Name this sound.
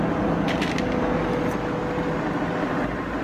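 pebbles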